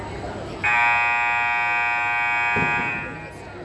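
Gymnasium scoreboard buzzer sounding one long steady blast of about two seconds, starting abruptly about half a second in and dying away in the hall.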